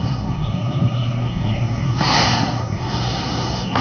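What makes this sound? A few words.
knocks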